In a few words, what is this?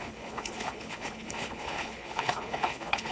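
cloth rubbing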